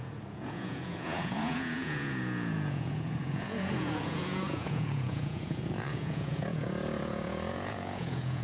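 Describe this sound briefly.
Motocross dirt bikes racing, their engines revving up and down over and over as riders accelerate and back off, with several bikes heard at once.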